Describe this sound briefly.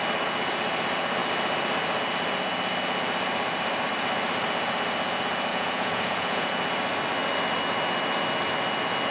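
Scania 8x8 truck's diesel engine idling steadily, with a thin, steady high whistle over it.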